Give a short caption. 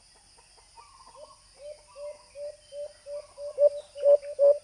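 Recorded call of the white-eared brown dove played through a small Bluetooth speaker as a hunting lure.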